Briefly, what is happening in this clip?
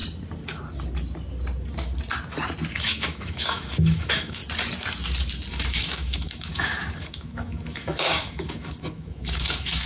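Close-miked eating of seafood paella: chewing and bites with many small wet clicks, and three louder sharp clicks among them.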